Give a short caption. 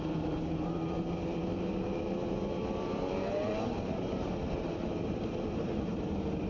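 Ski-Doo two-stroke E-TEC snowmobile engine running steadily under way on the trail.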